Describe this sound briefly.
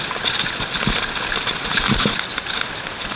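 Canyon Nerve mountain bike ridden fast down a rough dirt singletrack: a steady rush of tyres and wind, with frequent rattles and knocks from the bike over bumps.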